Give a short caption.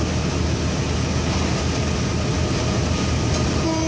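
Diesel-electric locomotive running under way, heard from its cab: a steady low engine hum over the noise of the wheels on the rails.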